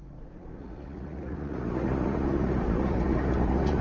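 Diesel locomotive hauling freight wagons, a low engine rumble and hum growing steadily louder, with a few sharp clacks of wheels on the rails in the last second.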